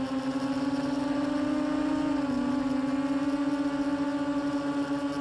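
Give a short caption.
Whine of a radio-controlled model aircraft's motor and propeller, heard from its own onboard camera.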